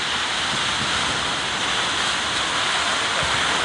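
Steady wash of ocean surf on a beach.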